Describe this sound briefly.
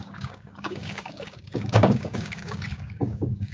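Water splashing and dripping as a fish on a longline is brought over the side of a small boat.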